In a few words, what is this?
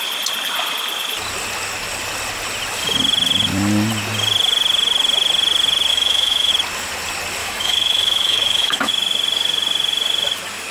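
animal call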